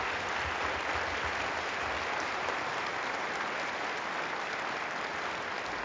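Audience applauding, a steady round of clapping that holds at an even level.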